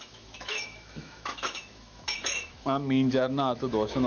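Stainless steel plate and bowls clinking: about four light metal clinks, each with a short ring, over the first three seconds.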